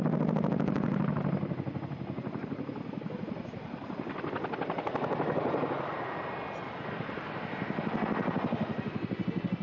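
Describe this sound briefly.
CH-47F Chinook tandem-rotor helicopter flying low and close, its rotor blades beating in a rapid, steady chop. The sound swells louder and eases off several times.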